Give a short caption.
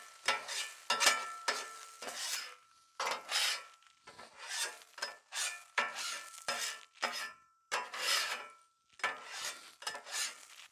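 Seltzer water hissing and sizzling on a hot steel griddle top.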